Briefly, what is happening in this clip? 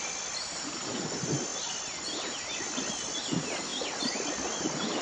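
Rural outdoor ambience: insects chirping in a steady, rapidly pulsing high tone.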